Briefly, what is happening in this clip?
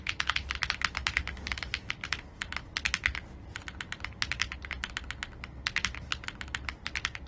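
Fast, continuous typing on an Owlab Link65 custom mechanical keyboard: a dense stream of key clacks, broken by a few brief pauses.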